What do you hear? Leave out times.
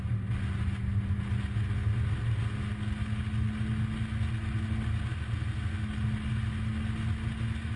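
Lotus Elise engine pulling hard uphill in an open car, with heavy wind noise on the microphone.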